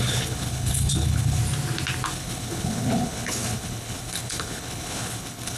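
A few faint, sharp clicks spaced over several seconds, typical of small plastic objects such as a remote control being handled. A low hum comes in for about a second near the start, and a faint steady tone sits behind the clicks.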